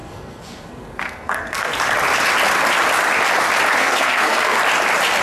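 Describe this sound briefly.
Audience applauding.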